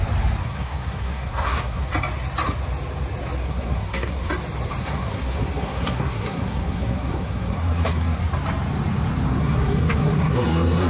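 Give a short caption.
Egg and noodles frying in oil in a large wok, with a metal spatula scraping and clicking against the pan a few times.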